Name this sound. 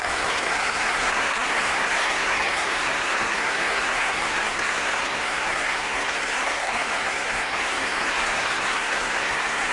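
applause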